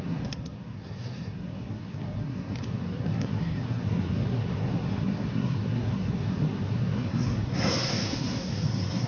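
Steady low rumbling background noise that slowly grows louder, with a few faint clicks early on and a short hiss about eight seconds in.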